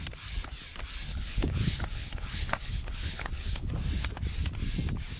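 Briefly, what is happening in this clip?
Manual air pump inflating an inflatable kayak's air chambers.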